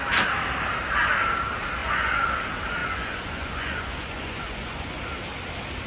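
Crows cawing, a few separate calls over the first four seconds, over a steady background hiss. A sharp click comes just after the start.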